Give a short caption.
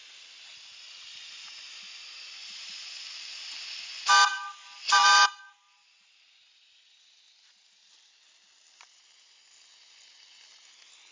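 Small steam plant of a propane-fired vertical boiler: steam hissing.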